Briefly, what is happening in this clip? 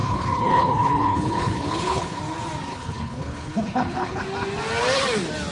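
Stunt motorcycle engine revving up and down as the rider works through a freestyle routine.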